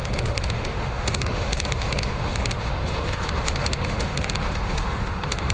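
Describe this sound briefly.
Mountain bike rolling along a dirt singletrack: a steady low rumble from the tyres and wind buffeting the microphone, with stretches of rapid clicking and rattling from the bike.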